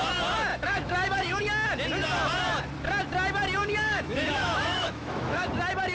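A crowd of men shouting slogans together in rhythm, over the steady low rumble of running engines.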